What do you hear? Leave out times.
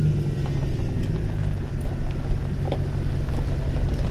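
A motor vehicle's engine running with a low rumble.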